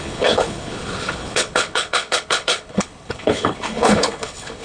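Tools and parts handled on a workbench: a quick run of about seven sharp taps a little over a second in, then a couple of single knocks.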